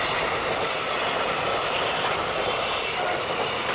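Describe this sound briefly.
Long JR Freight container train hauled by an EF210 electric locomotive passing close by.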